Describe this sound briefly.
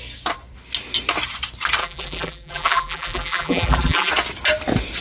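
A steel bowl of charcoal briquettes knocking and scraping against the inside of an earthenware crock as it is lowered in, with light clinks of metal tongs.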